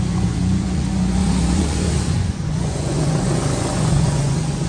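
A steady low motor hum, like an engine running nearby, with a short rush of hiss about one and a half seconds in.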